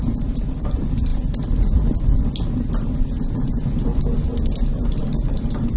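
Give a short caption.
Campfire burning: scattered small crackles and pops over a low, steady rumble.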